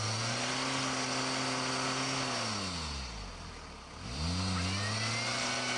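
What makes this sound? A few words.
minivan engine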